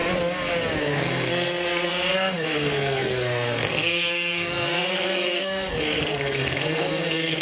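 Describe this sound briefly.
Onboard sound of a racing minibike's small engine at high revs, its pitch climbing steadily as it accelerates and dropping sharply several times as the throttle is closed for corners.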